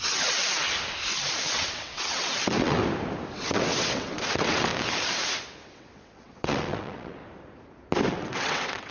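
A volley of fireworks rockets launching from a cake, their whooshing hisses overlapping for about five seconds. Two more single launches start abruptly and fade near the end.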